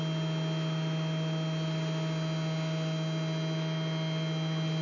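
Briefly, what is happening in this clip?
Small desktop PCB milling machine humming steadily.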